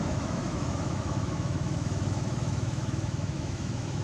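Steady low rumble of road traffic, with motorbike engines passing on the road.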